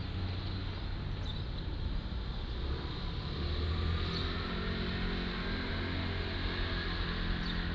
東衛里, Magong City - in front of the temple
In the square, in front of the temple, Traffic Sound, Birds singing
Penghu County, Magong City